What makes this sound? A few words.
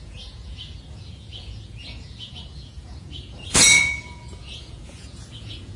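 metal target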